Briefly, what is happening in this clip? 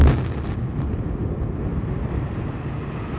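A house blown up with explosive charges.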